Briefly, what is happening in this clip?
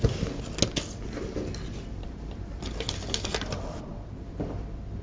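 Paper envelopes rustling and crinkling as letters are pulled from a leather handbag, in two short spells, with a few soft knocks between them.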